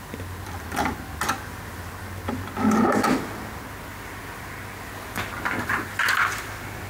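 Mechanical clicks and clunks from a JVC KD-A3 cassette deck's piano-key transport buttons and cassette door. Two light clicks come about half a second in, a louder clatter around two and a half seconds in as the cassette door is ejected open, and another cluster of clicks near the end.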